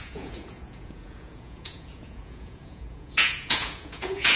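Toy gun shot at plastic action figures: a quick run of three sharp clacks within about a second, starting about three and a half seconds in, as a figure is knocked down and clatters off the table.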